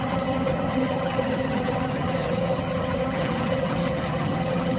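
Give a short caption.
New Holland FR500 forage harvester chopping maize, running steadily alongside a Fendt Farmer 311LSA tractor, the engines and chopper blending into one steady hum.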